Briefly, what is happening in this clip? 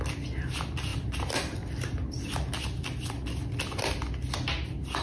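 A deck of playing cards shuffled and cut by hand, with cards laid down one by one: a continuous run of soft, quick card snaps and flicks over a low, steady hum.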